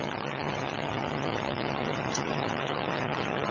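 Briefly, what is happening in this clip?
Steady rush of river water pouring over a weir, slowly growing louder.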